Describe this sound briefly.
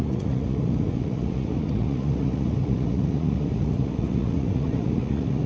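Steady low cabin noise of a passenger aircraft in flight: engine and airflow noise heard from a window seat, even and unbroken.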